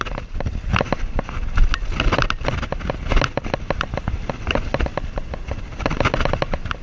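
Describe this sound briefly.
A GoPro action camera rattling in its mount as a mountain bike rolls fast over a bumpy dirt trail.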